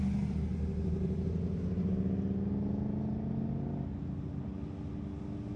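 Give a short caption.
Motorcycles and cars passing one after another through a hairpin bend, their engines rising and falling in pitch as they work through the turn and accelerate away.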